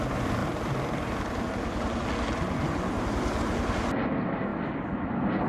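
Helicopter flying overhead, its rotor and engine noise steady and loud. About four seconds in it cuts to a duller aircraft engine sound, with less hiss up high.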